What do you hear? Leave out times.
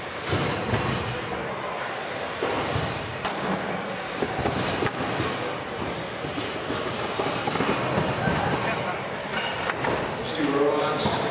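Thirty-pound combat robots driving and ramming each other in an enclosed arena: a continuous clatter of scraping and repeated knocks and bangs against the floor and walls.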